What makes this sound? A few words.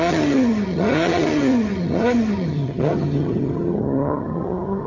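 motorcycle exhaust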